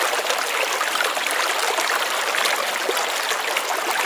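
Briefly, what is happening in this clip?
Steady trickling and bubbling of water circulating in a glass-bowl nano reef aquarium, with many tiny bubble pops.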